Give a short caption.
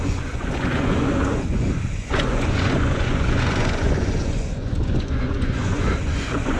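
Wind rushing over a helmet-mounted camera's microphone and mountain bike tyres rolling on dry dirt trail while riding fast downhill, with occasional knocks from the bike over bumps and jumps.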